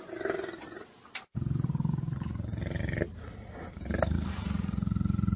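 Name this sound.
lion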